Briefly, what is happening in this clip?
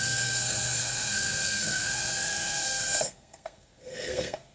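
Small electric motors of a Heljan model container gantry crane whirring as the spreader lifts a container.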